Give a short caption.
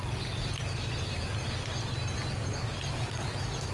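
Outdoor ambience.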